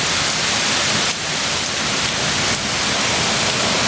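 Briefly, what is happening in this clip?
Heavy rain falling steadily, with runoff water pouring down the street and over the steps.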